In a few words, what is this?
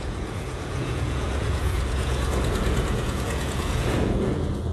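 vehicle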